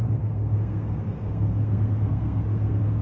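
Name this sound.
motor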